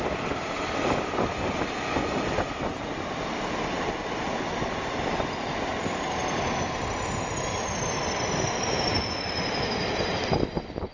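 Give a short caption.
Several crawler bulldozers' diesel engines running hard together, with the clatter of steel tracks, as they tow a heavy steel structure on crawler units through mud.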